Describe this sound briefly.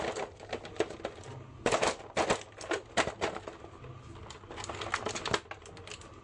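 Plastic toy packaging crinkling and clicking in irregular bursts as a boxed set of action figures and its clear plastic tray are handled and the figures pulled out.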